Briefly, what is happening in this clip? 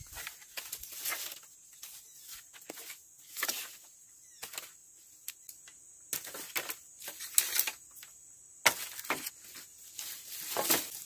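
Dry wooden sticks and branches knocking and clattering in irregular bursts as they are picked up and laid on a pile of firewood.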